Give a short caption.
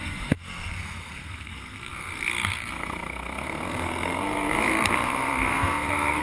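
Motocross bike engine revving up and down over and over as it is ridden around a dirt track, heard from a helmet-mounted camera with wind noise and frequent knocks and clicks.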